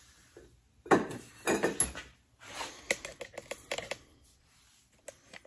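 A ceramic bird feeder and its lid being handled and set down on a workbench: knocks and clinks about a second and one and a half seconds in, with one short high clink. Then a run of small clicks and rustles that fade toward the end.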